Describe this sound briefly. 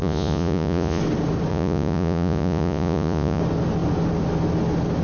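Cummins ISC inline-six diesel engine of a 2002 Blue Bird transit bus idling, heard from inside the cabin.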